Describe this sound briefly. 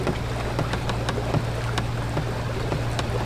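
A barge's engine running with a steady low drone while water splashes and laps against the hull as the boat moves along.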